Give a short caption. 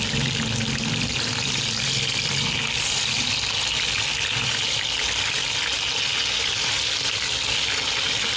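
Chicken breasts frying in hot oil in a pan.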